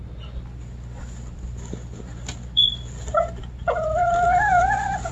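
Serama bantam chicken calling: a short high chirp and a brief lower note, then a drawn-out, wavering call of about a second and a half.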